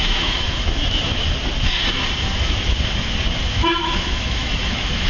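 Steam railway train of vintage carriages rolling past with a steady low rumble and hiss. A short tone sounds about three and a half seconds in.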